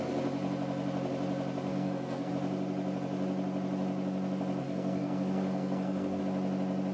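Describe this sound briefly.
Lotus Esprit engine, fitted with an aftermarket Larini exhaust, starting up.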